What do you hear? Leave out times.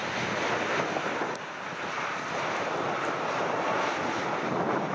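Boeing 777's twin jet engines running loud and steady during its landing roll on a flooded runway.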